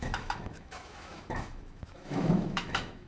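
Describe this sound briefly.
Bricklaying: a steel mason's trowel scraping and tapping on cement mortar and clay bricks as bricks are bedded into a wall, giving scattered clicks and knocks.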